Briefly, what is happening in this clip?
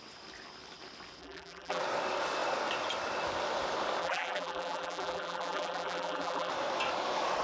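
Low steady hiss.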